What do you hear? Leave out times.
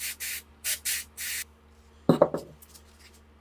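WD-40 aerosol can spraying onto rusty metal: a run of short squirts.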